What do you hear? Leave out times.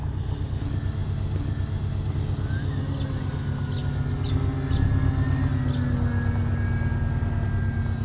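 Distant electric motors and propellers of two Flex RV-8 60E RC planes whining in flight, their pitch gliding slowly up and down as they fly their passes, over a steady low rumble.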